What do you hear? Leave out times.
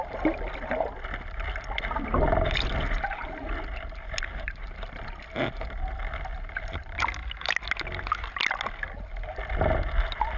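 Muffled water noise picked up by a camera in an underwater housing mounted on a speargun: a steady low wash and gurgling as it moves through the water just below the surface.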